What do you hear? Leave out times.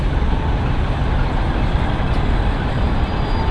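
Steady city traffic noise: cars and heavier vehicles running on a busy road, a constant rumble with no single vehicle standing out.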